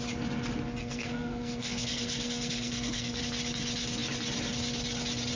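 Fine fingernail buffing pad rubbed quickly back and forth over a small plastic model-kit part, roughing up the surface before priming. It makes a faint, fast, scratchy rubbing that starts about one and a half seconds in, after a few light clicks.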